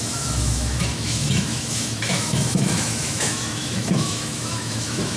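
Bicycle wheel being handled and set into a metal truing stand: a dull low thud, then a run of irregular sharp clicks and knocks of metal on metal, over a steady hiss.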